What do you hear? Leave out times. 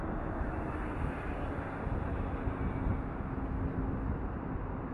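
Steady outdoor rushing noise with a deep rumble, no distinct events.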